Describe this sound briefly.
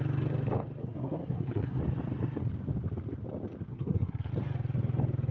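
Motorcycle engine running at a steady speed under irregular clatter.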